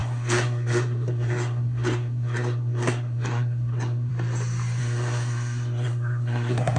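Ridged Walkers Max potato crisp being chewed with the mouth close to the microphone, crunching about twice a second and thinning out in the second half, over a steady low hum.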